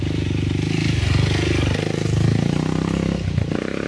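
Dirt bike engine revving as it rides past, loudest about halfway through, its note rising and falling with the throttle.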